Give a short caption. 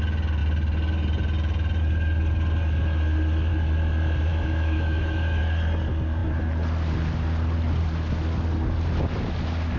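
Speedboat engine running at a steady pitch with a low drone.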